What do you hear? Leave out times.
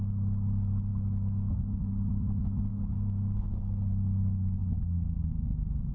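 Turbocharged Toyota 1JZ straight-six in a 1936 Morris 8, heard from inside the cabin while driving.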